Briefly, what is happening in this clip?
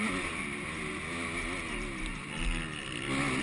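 MX2 motocross bike engine heard from on board, revving hard and falling back again and again as the rider accelerates, shifts and backs off through the track, with steady wind rush on the microphone. A few sharp knocks cut through.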